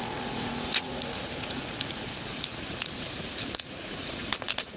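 Firewood burning in a fire pit, crackling: irregular sharp pops and snaps over a low hiss, the loudest pop about a second in and a quick run of snaps near the end.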